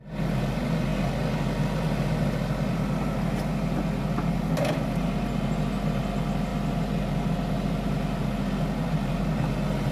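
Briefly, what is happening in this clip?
Hitachi compact excavator's diesel engine running steadily as it digs.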